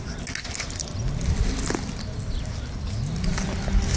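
Hand pruning shears (bypass secateurs) snipping through a woody thornless blackberry cane once, a sharp double click about half a second in.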